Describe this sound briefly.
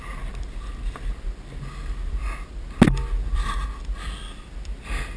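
Wind rumbling on a helmet-mounted camera's microphone as a climber works up a sandstone crack, with a few sharp knocks.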